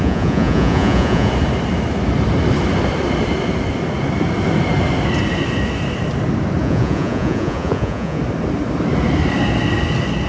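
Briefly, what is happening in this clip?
Long Island Rail Road electric multiple-unit train running into the station, with heavy wheel-and-rail rumble under a steady high electric whine.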